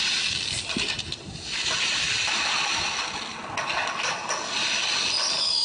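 Fireworks audio from a video playing on a smartphone: steady hissing with a few sharp crackles, and a whistle falling in pitch near the end.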